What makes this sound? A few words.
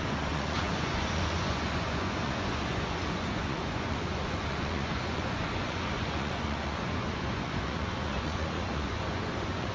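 traffic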